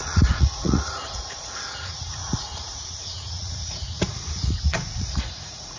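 A few short, hoarse bird calls, crow-like, with several dull thumps; the two loudest thumps come about half a second and half a second in, and there is a sharp click about four and a half seconds in.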